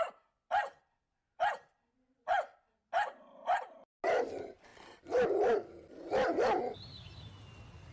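A puppy barking, with short yaps about once a second and then a run of louder, longer barks about halfway through.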